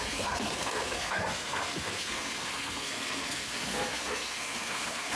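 Two dogs play-fighting, with short scuffling bursts and knocks in the first couple of seconds over a steady hiss. A pitched dog-like call begins near the end.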